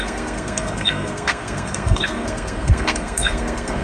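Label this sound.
camera button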